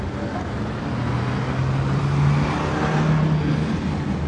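Ferrari Testarossa's flat-twelve engine running as the car pulls away at low speed; its note rises about a second in and then holds steady.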